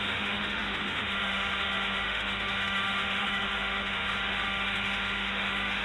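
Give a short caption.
Onboard sound of a race vehicle's engine at a steady high pitch under loud wind and road rush.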